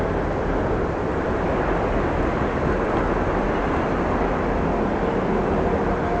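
Gusty wind buffeting an action camera's microphone during a bike ride into a headwind: a steady rumbling rush of noise. A faint steady tone joins near the end.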